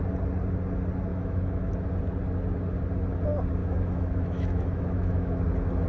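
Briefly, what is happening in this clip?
Steady low drone of a running car heard from inside the cabin, engine hum with road noise.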